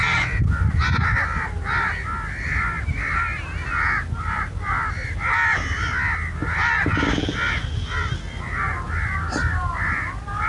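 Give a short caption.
A flock of birds calling continuously, many short calls overlapping.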